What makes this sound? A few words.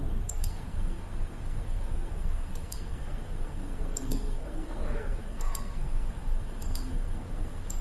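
computer mouse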